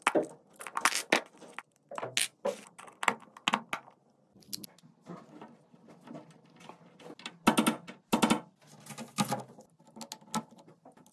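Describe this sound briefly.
Clicks, taps and clatter of hands working metal hardware and tools.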